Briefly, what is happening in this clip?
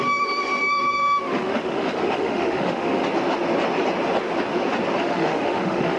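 Narrow-gauge train running, heard from a carriage: a steady rumble with wheel clatter on the rails.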